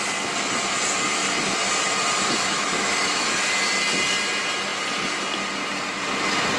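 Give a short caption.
Fendt 514 tractor running steadily under load as it pulls a McHale round baler, with a high whine over the engine note.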